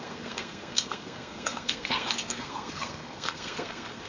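Biting into and chewing pan-fried Chinese chive pockets, with scattered short mouth clicks.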